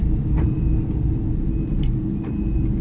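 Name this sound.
vehicle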